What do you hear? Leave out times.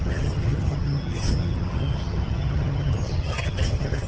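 Garden ambience: a steady high insect trill, with short bird chirps a few times over it.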